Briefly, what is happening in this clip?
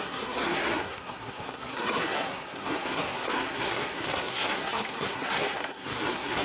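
Drainage rock pouring out of a bag into a trench over a perforated drain pipe: a steady crunching, rattling rush of stones that eases off briefly a few times.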